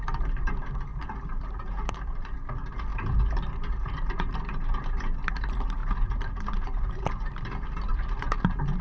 abandoned soviet army era millitary territory. remaining pieces of barbed wire. contact microphones
Utena, Lithuania